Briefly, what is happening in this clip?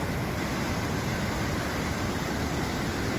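Loud, steady rush of river whitewater pouring through dam gates.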